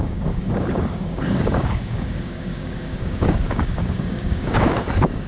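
Wind buffeting the microphone, with several louder gusts, over a steady low rumble.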